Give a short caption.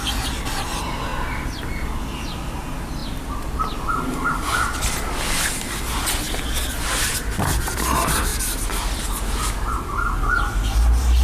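Dry-erase marker squeaking and scratching on a whiteboard as letters are written, in a few short squeaks with pauses between.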